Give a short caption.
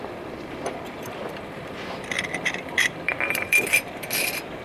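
Glass tea glasses clinking against each other and a metal tray.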